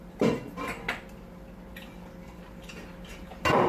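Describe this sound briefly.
Metal utensil knocking and scraping against a frying pan as sauce is scooped out onto rice.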